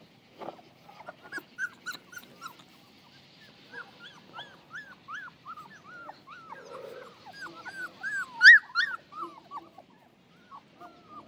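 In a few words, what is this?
puppy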